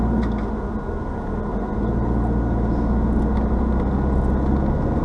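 Car engine and tyre noise heard inside the cabin while driving slowly, a steady low rumble that eases briefly about a second in.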